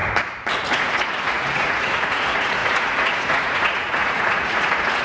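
Audience applauding in a hall, starting suddenly and going on steadily.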